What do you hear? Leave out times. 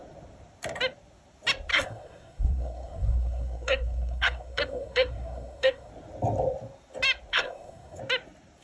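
Zebra finches calling: short, nasal beeping calls, some single and some in quick runs of two or three, scattered throughout.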